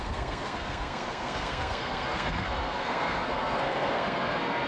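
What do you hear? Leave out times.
Freight train cars rolling past over a grade crossing: steady clatter and rumble of steel wheels on rail, with a thin wavering squeal from the wheels.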